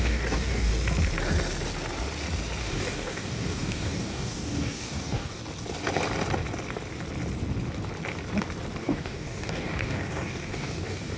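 Electric scooter tyres rolling over a wet dirt and gravel trail: a steady crackling hiss with scattered small clicks and knocks from stones and bumps, and a low rumble in the first few seconds.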